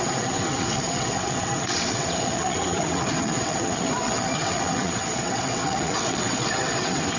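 Outdoor ambience dominated by a steady high-pitched insect drone, with a faint low murmur beneath it. Two short sharp clicks stand out, about two seconds in and about six seconds in.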